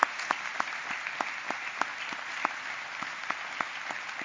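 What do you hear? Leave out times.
Audience applauding.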